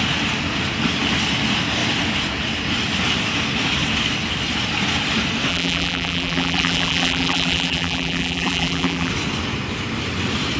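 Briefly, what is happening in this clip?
Freight train of loaded phosphate hopper wagons rolling past at close range: a continuous rumble and clatter of wheels on rails.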